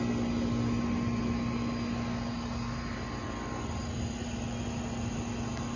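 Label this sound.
machine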